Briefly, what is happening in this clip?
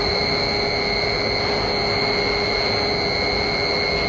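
Industrial ribbon mixer for a rice-soy food blend, its electric drive coming up to speed.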